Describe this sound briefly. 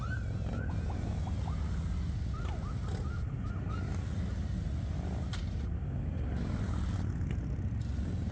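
Several police Harley-Davidson motorcycles with V-twin engines running steadily as they ride slowly past in procession.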